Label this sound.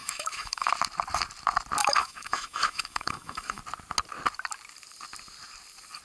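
water splashing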